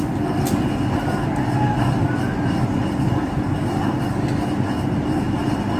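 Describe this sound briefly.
A steady low rumbling noise with a constant hum running under it, and a few faint light clicks.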